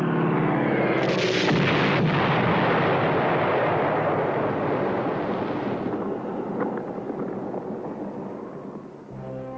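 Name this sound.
explosion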